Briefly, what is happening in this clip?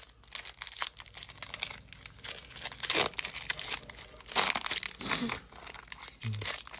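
Foil wrapper of a Pokémon trading card booster pack being torn open and crinkled by hand.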